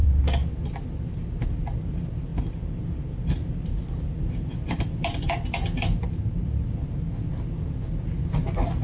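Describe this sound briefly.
Light metallic clicks and taps of wrenches and fork cartridge parts being handled while the cap is threaded onto the damper rod.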